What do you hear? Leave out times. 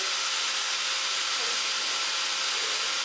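Pet blower (high-velocity dog coat dryer) running on its highest setting.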